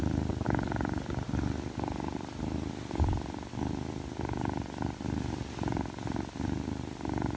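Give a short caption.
Ragdoll kitten purring steadily while being stroked, a faint low rumble with a regular rise and fall.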